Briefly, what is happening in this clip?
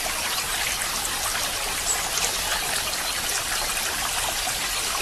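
Steady, even hiss like running or trickling water.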